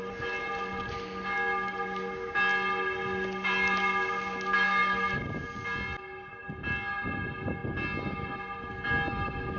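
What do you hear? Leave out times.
Church bells pealing.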